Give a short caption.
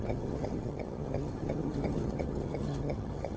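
Inside the cabin of a Lexus RX 450h: a steady, even ticking, typical of the turn-signal indicator, over low road and drivetrain noise.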